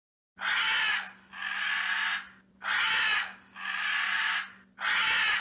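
A porcupine's call: six harsh, noisy bursts in pairs, each under a second long, over a steady low hum.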